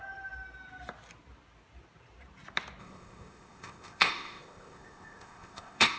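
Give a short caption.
Kitchen knife slicing through a thick cucumber onto a wooden cutting board.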